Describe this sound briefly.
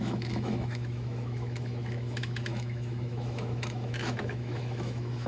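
Steady low electrical hum of reef aquarium equipment still running. Over it come scattered light clicks and knocks.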